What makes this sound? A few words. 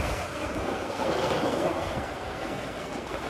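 wind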